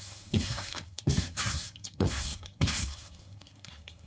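Yellow padded bubble mailers being shuffled and slid across a desk mat: about five short rustling scrapes, each with a soft thud.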